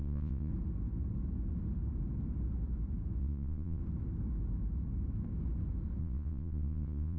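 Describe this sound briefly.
Jet airliner cabin noise while taxiing: a steady, loud low rumble of the engines and the wheels rolling on the taxiway, heard from a window seat over the wing.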